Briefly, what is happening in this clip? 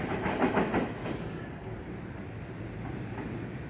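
SEPTA Silverliner V electric multiple-unit train pulling out of the station and passing close by. A steady electric hum gives way to rising rolling noise, with wheels clicking over rail joints and brief wheel squeals.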